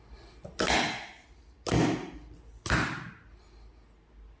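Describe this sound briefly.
Hard plastic sport stacking cups being downstacked by hand, slid down and nested into columns.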